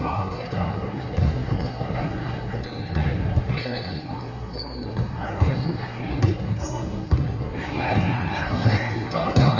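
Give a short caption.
Basketball bouncing on a hardwood gym floor, repeated thuds echoing in a large hall, with voices calling out over the play.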